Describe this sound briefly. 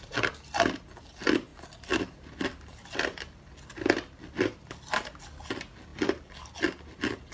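A person biting into a block of clear hard ice and chewing the pieces: a steady run of sharp cracks and crunches.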